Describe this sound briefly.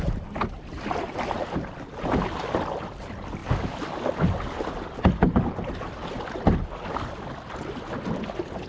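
Water sloshing and splashing around a paddled kayak in choppy waves, with irregular sharp splashes from paddle strokes and wind on the microphone.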